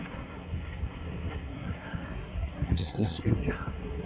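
Wind buffeting the microphone, with distant voices from the pitch. About three seconds in, a referee's whistle gives one short, steady blast.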